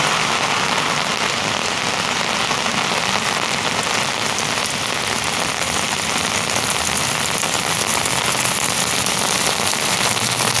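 Heavy rain falling steadily on a city street, with many sharp drop hits landing close by.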